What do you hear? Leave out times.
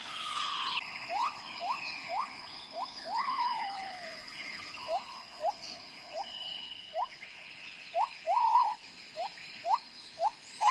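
Wild birds chirping and calling in the trees.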